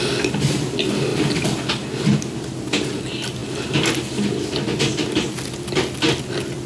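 A person chewing a grilled roast beef and cheese sandwich with the mouth closed: faint wet mouth sounds with scattered soft clicks, the sharpest nearly two and a half seconds in.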